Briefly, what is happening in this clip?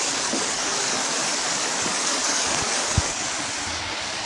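Steady hiss of heavy rain.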